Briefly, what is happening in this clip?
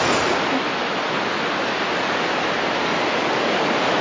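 Steady seashore ambience: small waves washing on a sandy beach, heard as an even hiss.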